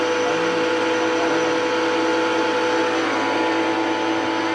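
Kawasaki ACK 302 electric pressure washer running steadily, its motor and pump giving a loud, even drone with a steady hum.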